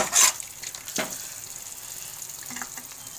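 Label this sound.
spatula stirring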